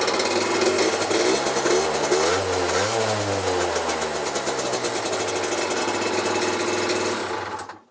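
Peugeot Speedfight 50cc liquid-cooled two-stroke scooter engine running just after starting. It is revved once about one and a half seconds in and settles back, then cuts off suddenly near the end. The exhaust silencer's wadding has just been turned over and rewrapped to bring back the back pressure, and the engine sounds a lot better, no longer cracky.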